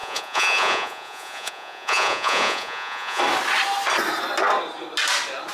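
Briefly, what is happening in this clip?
Small glass bottles clinking and knocking as they are set into a clear plastic bin.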